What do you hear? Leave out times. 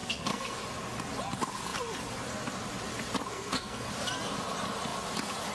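Tennis rally on a hard court.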